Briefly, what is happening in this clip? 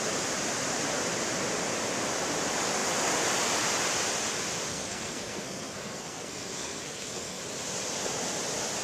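Ocean surf breaking and washing up a sandy beach.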